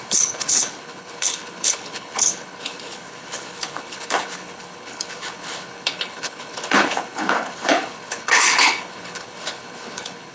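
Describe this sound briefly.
Ratchet wrench clicking in short, irregular spells, with metal clinks from the tool and bolts, as the throttle body's retaining bolts are undone.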